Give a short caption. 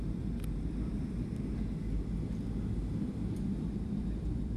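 Steady low cabin rumble inside a Boeing 737 descending to land: the drone of its jet engines and the rush of air over the fuselage, with no change in pitch or level.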